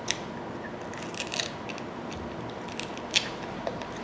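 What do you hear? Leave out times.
A toddler biting and chewing raw broccoli: scattered soft crunches and wet mouth clicks.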